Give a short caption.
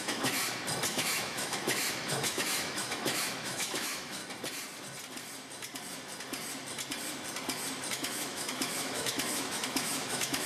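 Old stationary engine with large heavy flywheels running, a steady rapid clatter of knocks and clicks from its moving parts.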